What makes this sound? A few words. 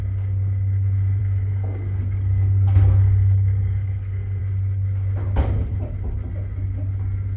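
lift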